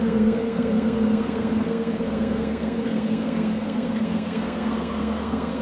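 Steady drone of a car heard from inside the cabin, a constant low hum with a soft hiss above it.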